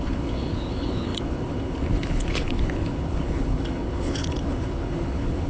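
A few faint clicks and taps of small plastic model-locomotive parts being handled, over near-silent room tone with a faint steady hum.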